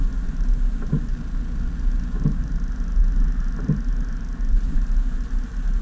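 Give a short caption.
Mercedes-Benz C-Class coupe heard from inside the cabin while driving on a wet road: a steady low engine and road rumble, with the engine note shifting as it pulls.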